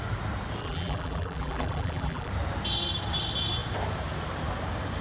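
Busy road traffic with a steady low rumble of engines; a high-pitched vehicle horn honks for just under a second near the middle, and there is a single knock a little before it.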